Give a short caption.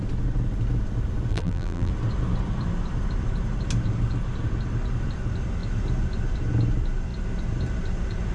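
Inside an MMI Urby LE CNG city bus: a steady low rumble from its Iveco F1C 3.0-litre four-cylinder natural-gas engine and the running gear. A draught rushes over the microphone.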